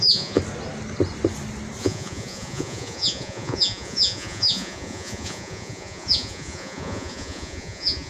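A bird chirping: short, high notes that sweep downward, a quick run of them at the start and then single notes spaced half a second to two seconds apart.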